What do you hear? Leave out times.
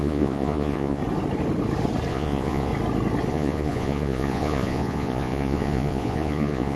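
Boat under way: its engine running steadily beneath water rushing along the hull, with wind buffeting the microphone.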